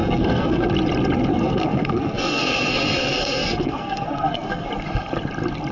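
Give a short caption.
Scuba breathing through a regulator, heard underwater.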